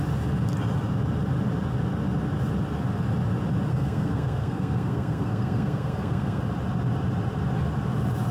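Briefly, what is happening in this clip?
Ford Crown Victoria Police Interceptor's 4.6-litre V8 running steadily, heard from inside the cabin. It is warming up after a cold start in freezing weather.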